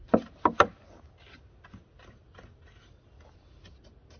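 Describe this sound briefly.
Stiff-bristled hand brush sweeping a weathered wooden garden table, a run of short scratchy strokes across the boards with a few louder knocks in between.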